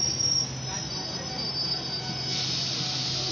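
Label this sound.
train wheels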